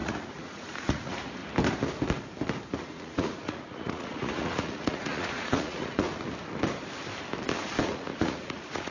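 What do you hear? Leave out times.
Fireworks going off without a break: a dense run of sharp bangs, many overlapping, from launches near and far.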